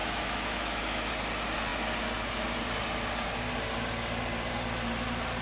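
Engine of a utility boom truck idling steadily, an even low drone with no change throughout.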